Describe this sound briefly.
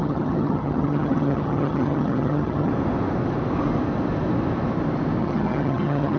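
Steady road noise of a car driving, heard inside the cabin.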